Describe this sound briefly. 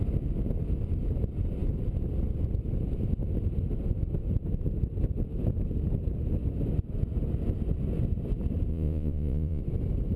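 Honda Gold Wing motorcycle riding at steady road speed: a constant low rush of wind buffeting the on-bike microphone, with the engine and road noise blended into it.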